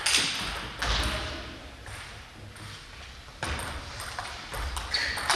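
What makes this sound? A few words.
table tennis ball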